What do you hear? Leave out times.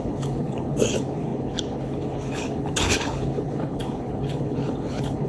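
Close-up eating and drinking sounds: chewing, sips, and a plastic spoon scraping and tapping in a paper cup of broccoli cheddar soup. These come as scattered short clicks and rustles over a steady background hum.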